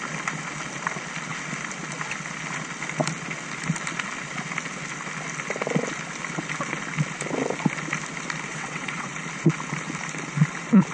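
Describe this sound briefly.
Underwater ambience picked up by a camera in its housing.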